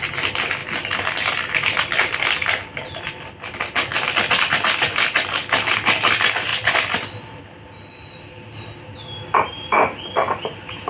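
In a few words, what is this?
spoon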